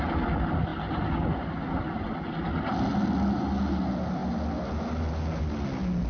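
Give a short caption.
Two Top Fuel Funny Cars' supercharged nitromethane V8 engines at high revs during side-by-side burnouts, with the rear tyres spinning. The sound is a loud, dense, rough roar.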